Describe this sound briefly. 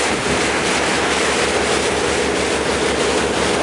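Wind buffeting the microphone over the wash of the open sea, with a steady low engine hum underneath.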